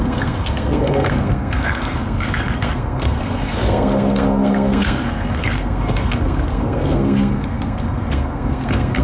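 Small acrylic-cased display panels being slid and set down by hand on a rubber work mat: faint scattered clicks and light knocks. A faint low hum comes in for about a second near the middle.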